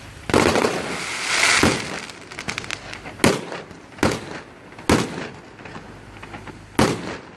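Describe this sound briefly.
Fireworks display.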